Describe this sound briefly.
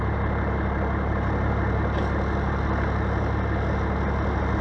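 Straight-piped Caterpillar 3406 diesel of an International dump truck idling steadily, with a few faint clicks over it.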